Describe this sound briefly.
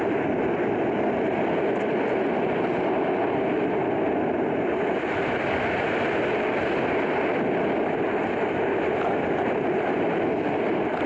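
Jetta 1.8T's turbocharged four-cylinder engine pulling hard with road and wind noise, heard from inside the car's cabin as it drives an autocross course.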